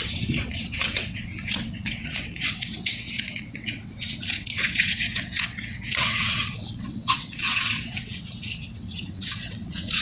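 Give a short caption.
Paper and cardboard incense packaging handled by hand.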